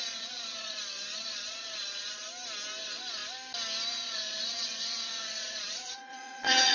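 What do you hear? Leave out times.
Jointer's spinning cutterhead planing wooden boards, with a steady motor whine.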